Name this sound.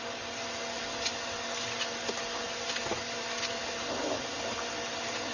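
pipe fittings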